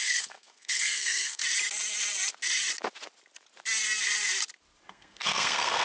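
Power drill boring a 25 mm hole up into a wooden floor joist. It runs in four bursts of a second or two with short stops between. About five and a half seconds in comes a harsher, noisier burst of about a second.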